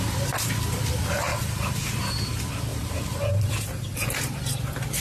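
A young American bully dog on a leash, its faint dog sounds over a steady low hum, with sharp clicks about half a second, a second and a half, and four and a half seconds in.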